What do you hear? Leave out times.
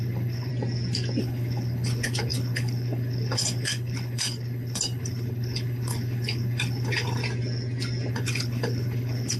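Metal spoons and forks clinking and scraping against plates during a meal: scattered sharp clinks, a few in quick clusters, over a steady low hum.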